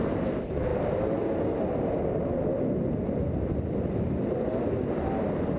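Loud, steady rush of wind buffeting the camera microphone on a tandem paraglider in banked flight.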